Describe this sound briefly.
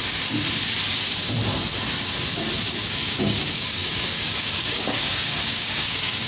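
A loud, steady hiss, with a few faint knocks as a wheel is handled and fitted onto a wheel balancer.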